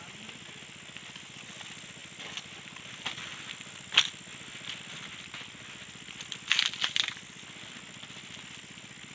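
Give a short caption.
Steady, high-pitched chorus of night insects.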